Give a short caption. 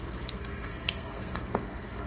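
Scattered quiet clicks and ticks from hands and a knife working a raw turkey wing on a plastic cutting board during deboning.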